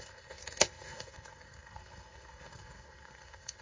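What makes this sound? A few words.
click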